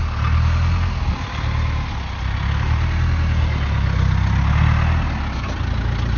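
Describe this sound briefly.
Compact tractor with a front-end loader running as it works, its engine hum swelling and easing in level.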